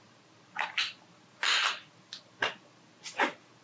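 Cardboard and paper cosmetic packaging being handled: a string of about seven brief clicks and rustles with quiet between them, the loudest a little over one and a half seconds in.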